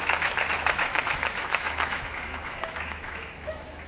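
Audience applauding, the clapping thinning out and fading over the second half.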